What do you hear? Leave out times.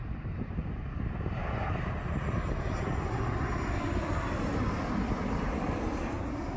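Royal Air Maroc Boeing 737-800 on final approach passing low overhead, the whine and rush of its CFM56-7B turbofan engines.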